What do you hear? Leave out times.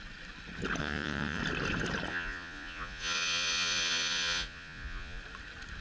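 Scuba diver breathing through a regulator underwater.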